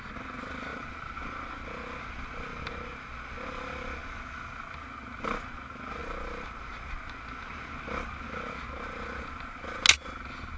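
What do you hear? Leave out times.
Dirt bike engine running steadily on a rough downhill trail.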